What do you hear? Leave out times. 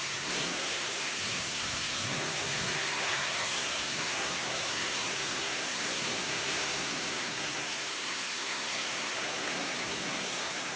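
High-pressure car-wash wand spraying water onto a car and the wet concrete floor: a steady hiss of spray and splashing that swells and eases a little as the jet moves.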